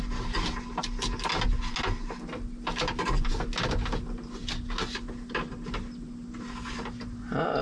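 Scattered clicks, taps and rattles of a truck's air brake park valve and its plastic air lines and fittings being handled and reconnected behind the dash, over a faint steady hum.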